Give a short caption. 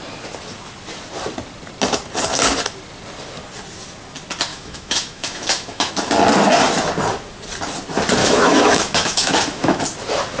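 A Bowie knife slitting the packing tape on a cardboard box.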